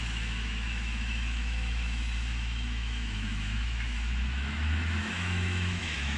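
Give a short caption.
Skid steer loader engine running steadily as the machine drives.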